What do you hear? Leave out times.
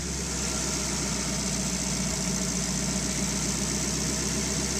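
Fuel-injected Buick Fireball Dynaflash straight-eight engine, bored and stroked to 367 cubic inches.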